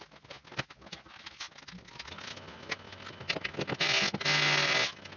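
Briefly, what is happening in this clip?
Hand-work noise from taking small metal covers off a car's dashboard crash bar: irregular clicks, clatter and scraping of metal parts and tools.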